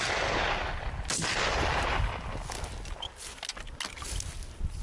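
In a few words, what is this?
shotgun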